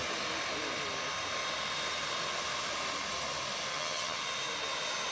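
SA-315B Lama helicopter in low flight: a steady rush of rotor and engine noise with a high, even whine over it.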